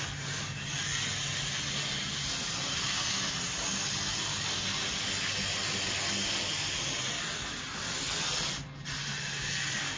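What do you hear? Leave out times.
Micro RC drift car with a 3500 kV sensorless brushless motor on a 3S battery, driven in slides around a smooth track: a continuous motor whir and tyre hiss that swells and eases with the throttle.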